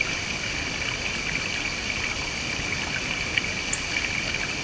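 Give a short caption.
Shallow creek water trickling over rocks, a steady hiss with a few faint clicks now and then.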